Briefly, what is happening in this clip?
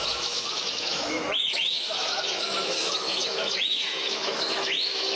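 Many caged songbirds singing at once: a dense, continuous high twittering chorus, broken by repeated rising whistles.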